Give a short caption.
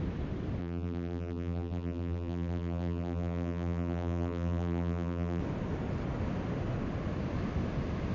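Ocean surf washing on the shore, mixed with wind rumbling on the microphone; the wash swells a little late on.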